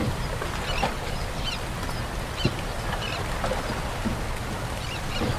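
Outdoor ambience: a steady background hiss with scattered faint high chirps from small birds.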